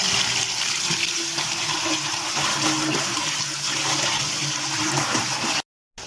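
Tap water running hard over cut eggplant pieces in a plastic colander in a steel sink, with hands rubbing the pieces as they are washed. The splashing breaks off suddenly about five and a half seconds in.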